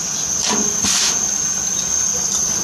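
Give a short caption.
Curry simmering in ghee in a steel pot.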